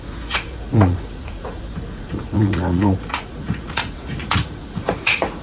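Kitchen shears snipping through spiny lobster shell: several sharp, separate crunching clicks, the loudest near the end.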